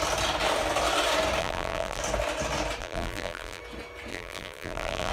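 Electric hand mixer running steadily, its beaters whirring through a thin pumpkin and evaporated-milk batter in a stainless steel bowl, a little quieter in the second half.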